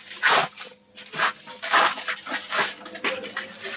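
Paper wrapping rustling and crinkling in a handful of short bursts as it is unfolded by hand.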